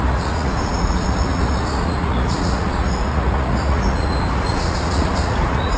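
Crickets chirping faintly in high-pitched pulsing trills that start and stop every second or so, over a steady low background rumble.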